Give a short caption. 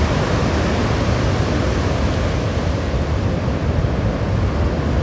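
Ocean surf.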